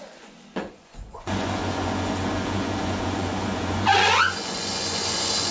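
Wood-Mizer LT30 electric band sawmill running: a steady mechanical whirr with a low hum that starts abruptly about one and a half seconds in, after a couple of faint knocks. About four seconds in, a brief loud whine falls in pitch over the steady machine noise.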